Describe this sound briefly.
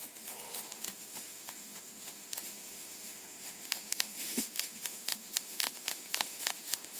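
Knife scraping the scales off a small fish on a wooden tree stump.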